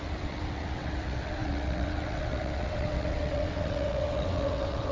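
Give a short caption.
Road traffic.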